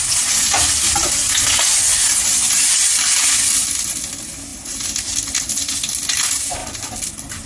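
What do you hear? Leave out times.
Omelette frying in a pan: a steady sizzle with repeated clicks and scrapes of a utensil against the pan.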